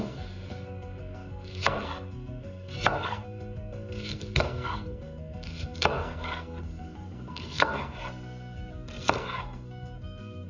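Chef's knife cutting a long green onion (negi) into short lengths on a wooden cutting board. There are seven unhurried cuts, about one every second and a half, each ending in a sharp knock of the blade on the board.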